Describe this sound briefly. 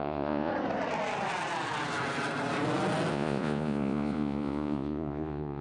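JF-17 Thunder fighter's single Klimov RD-93 turbofan, a loud continuous jet roar as the aircraft turns overhead.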